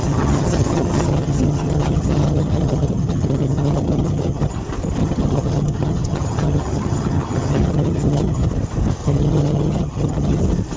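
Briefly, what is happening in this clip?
Steam-hauled heritage train running at speed, heard from a coach window just behind the locomotive: a loud, steady rumble of wheels on rail with many short knocks.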